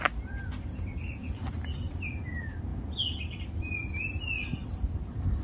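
Birds chirping and whistling: many short high calls, some sliding down and some sliding up in pitch, over a low steady rumble of outdoor background noise. A sharp click sounds just after the start and another near the end.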